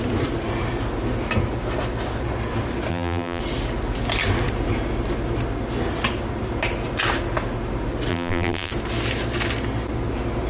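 Blueberry muffins in foil liners being set down one by one on a wooden serving board: a few light crinkles and sharp taps, most of them in the middle, over a steady low hum.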